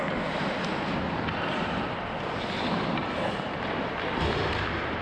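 Rushing noise of skating on an ice rink, picked up by a GoPro worn by the skater: air moving over the microphone mixed with skate blades on the ice, steady throughout.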